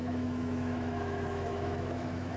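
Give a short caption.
John Deere compact tractor's diesel engine running at a steady speed, an even hum that holds one pitch throughout.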